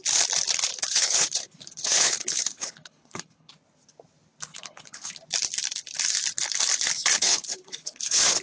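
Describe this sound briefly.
Foil wrappers of Bowman Draft baseball card packs being torn open and crinkled by hand.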